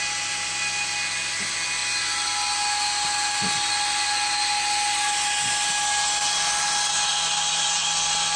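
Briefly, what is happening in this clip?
Cooling fan on the amplifier's heatsink running at full speed.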